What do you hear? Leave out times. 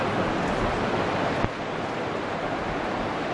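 Steady rushing of a river in the gorge below, an even hiss without a break.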